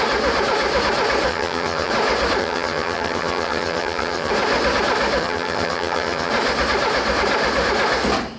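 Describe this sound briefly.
Starter cranking a 1956 VW Beetle's air-cooled flat-four engine during a compression test, in a steady even rhythm.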